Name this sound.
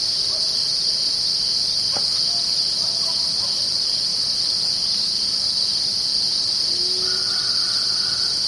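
crickets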